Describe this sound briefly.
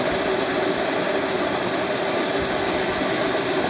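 A lidded pot of one liter of water on a soda-can groove alcohol stove, rumbling steadily as it comes up to a rolling boil.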